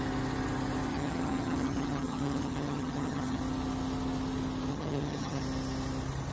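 Mobile crane's engine running at a steady speed while it lifts a load, an even drone with no change in pitch.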